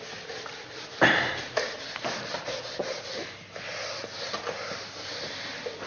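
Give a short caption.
Whiteboard eraser rubbing across a whiteboard, wiping off marker writing in a run of rubbing strokes.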